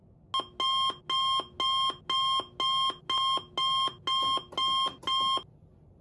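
An alarm beeping in a steady rhythm, about two bright beeps a second, ten in all, then stopping about a second before the end.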